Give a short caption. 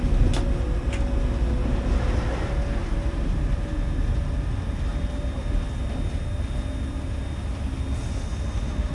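Passenger train running on electrified track, heard on board.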